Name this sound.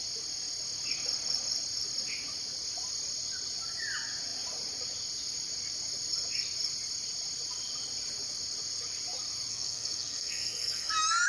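insects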